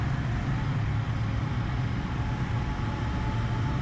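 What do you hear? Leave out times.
Motorcycle engine running steadily as the bike is ridden, with a low drone under a rush of wind and road noise.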